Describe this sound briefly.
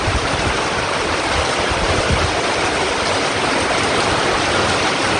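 Heavy monsoon rain pouring down, a steady loud hiss of rain on corrugated tin roofs and wet ground, with water running off the roof edges.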